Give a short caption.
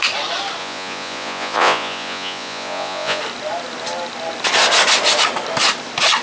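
Hands rubbing and handling the foam-board airframe of a model jet.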